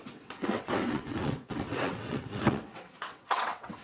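Knife blade slitting packing tape along the seam of a cardboard shipping box, in several separate strokes, then the cardboard flaps being pulled apart near the end.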